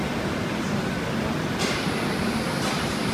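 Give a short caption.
Steady industrial roar of a glassworks hot shop's furnace and equipment.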